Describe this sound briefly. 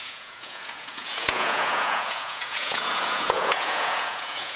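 Steel plate armour clanging and rattling as two armoured fighters spar.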